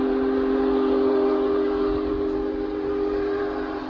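Steam locomotive whistle, Union Pacific Big Boy No. 4014's, blown in one long loud chord of several notes at once, cut off shortly before the end.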